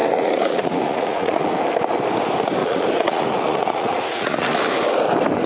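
Skateboard wheels rolling over street pavement: a steady rumble.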